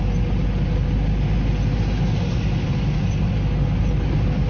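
Steady drone of a V8-engined UAZ off-roader heard from inside its cab while cruising, with the hiss of tyres on a flooded, rain-soaked road.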